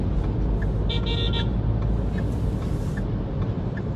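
Steady low road and engine rumble heard from inside a car, with a short car horn toot lasting about half a second just after a second in.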